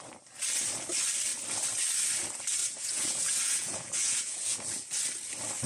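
Footsteps rustling through a carpet of fallen leaves on a wet forest trail, about two steps a second, with a dull low thump near the end.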